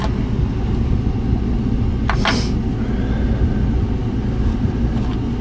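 Steady low background rumble, with one short rattle about two seconds in as padlocks are handled.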